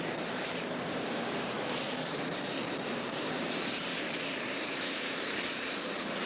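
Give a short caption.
Super stock pulling tractor's engine running flat out under load as it drags the weight-transfer sled, loud and steady with a high whine over it.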